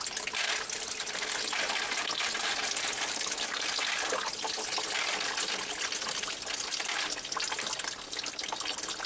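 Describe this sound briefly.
Water running and dripping out of the freshly cut end of a 3/4-inch PEX hot water line as the water left in the line drains.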